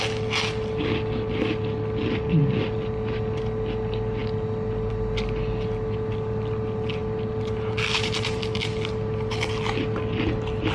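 Crisp white kerupuk cracker being bitten and chewed with the mouth close to the microphone: a run of crackly crunches near the start and another about eight seconds in. A steady hum sits underneath.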